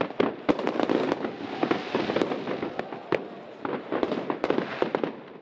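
Fireworks display going off: an irregular rapid string of sharp bangs and crackles, dying away near the end.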